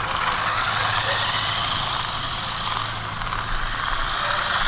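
Small battery-powered RC toy car driving on a concrete driveway, its electric motors and gearing giving a steady whir over tyre noise. It starts abruptly just after the beginning.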